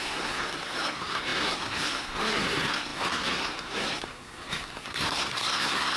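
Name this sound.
leaves and tarp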